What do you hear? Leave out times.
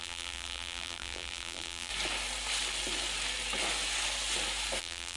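Diced carrots, onion and green chillies frying in oil in a metal pan with a steady sizzle, the carrots half-cooked.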